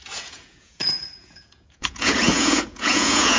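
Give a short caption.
Knocks and clatter of handling.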